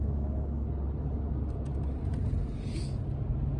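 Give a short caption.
Road noise inside a moving car at motorway speed: a steady low rumble of engine and tyres.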